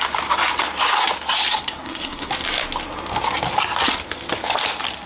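Cardboard blaster box and foil trading-card pack wrappers crinkling and rustling as the stack of packs is slid out of the box and set down, with a few sharper clicks.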